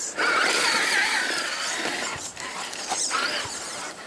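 Vanquish H10 Optic RC trail buggy's electric motor and geared drivetrain whining as it crawls over rocks, the whine rising and falling with the throttle, with scraping mixed in. It starts about half a second in.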